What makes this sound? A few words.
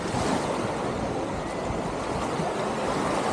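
waves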